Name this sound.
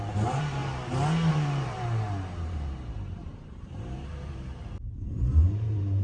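car engine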